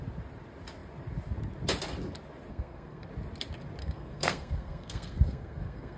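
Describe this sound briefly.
Rapid, irregular clicking and clattering of small hard parts.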